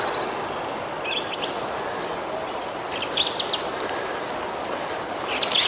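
A small songbird singing short phrases of quick high notes that drop in pitch, three times, over a steady faint hiss of woodland ambience.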